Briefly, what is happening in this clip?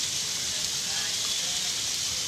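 Steady splashing of water running down an artificial rock waterfall into a garden pool.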